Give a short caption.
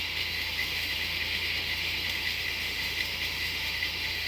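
Engine of a power sprayer running steadily at a constant speed, driving the pump that feeds a spray lance.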